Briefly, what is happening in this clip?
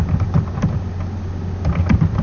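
Typing on a computer keyboard: keystrokes in short runs with pauses between them, over a steady low hum.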